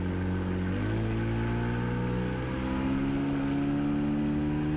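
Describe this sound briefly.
Outboard motor of a bass boat running under way.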